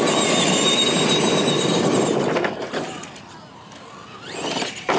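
R/C monster trucks' electric motors whining at full throttle with the rattle of their tyres on dirt, dropping away sharply about two and a half seconds in as the trucks come off the throttle. Near the end there is a short rising whine and a sharp click.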